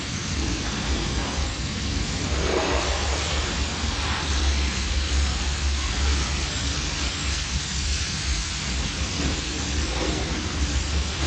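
Self-service car wash high-pressure wand spraying water onto a car: a steady hiss over a low steady hum.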